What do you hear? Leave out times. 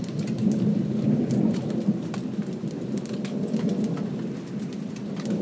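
Light rain with individual drops ticking close by, over a continuous low rumble of distant thunder.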